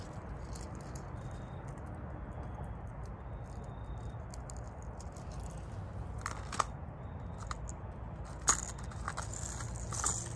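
Steady low outdoor rumble, broken by two sharp clicks about six and a half and eight and a half seconds in, followed by a run of small crackling clicks near the end.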